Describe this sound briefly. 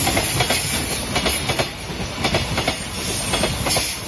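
A container freight train passing close by, its wagon wheels clicking steadily over the rail joints.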